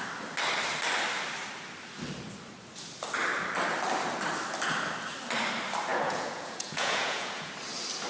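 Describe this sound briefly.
Table tennis ball clicking off the bats and the table, single sharp strikes at irregular spacing, each ringing out in a reverberant hall.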